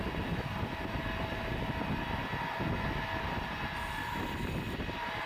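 Tupolev Tu-154M's three Soloviev D-30KU-154 turbofans running as the airliner taxis on the runway: a steady rumble with a few constant whining tones over it.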